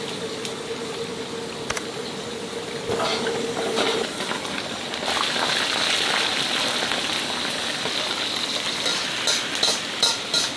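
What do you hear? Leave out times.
Food sizzling and frying in a hot pan, with metal utensils clattering against the cookware in short runs of sharp clinks. The sizzle changes abruptly several times.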